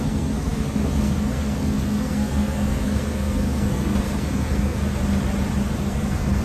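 Heavy truck running downhill, heard from inside the cab: a steady engine drone with a constant low hum, mixed with tyre hiss on the wet road.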